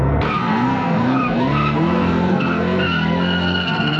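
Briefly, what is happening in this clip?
Car tyres squealing in a long burnout, with the engine running underneath and a crowd shouting.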